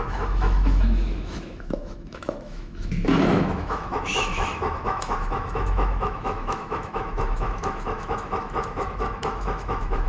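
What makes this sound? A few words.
dog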